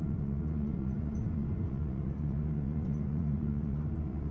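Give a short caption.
Airbus A330 jet engines and airframe heard from inside the passenger cabin while the aircraft taxis: a steady, loud drone with a low hum that neither rises nor falls.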